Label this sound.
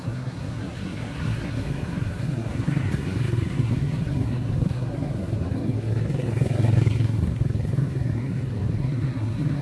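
motorcycle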